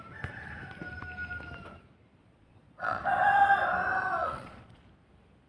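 A rooster crowing twice, each crow about two seconds long, the second louder than the first.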